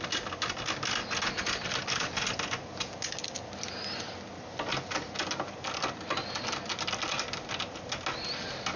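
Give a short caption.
Small Phillips screwdriver driving screws into the metal mainboard shield of an all-in-one PC: three spells of rapid, light metallic clicking and scraping as the screws are turned home.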